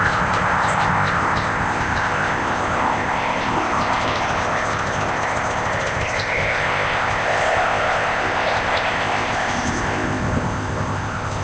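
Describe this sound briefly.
A passing vehicle.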